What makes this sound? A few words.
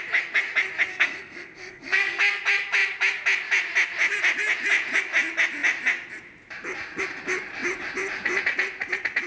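duck call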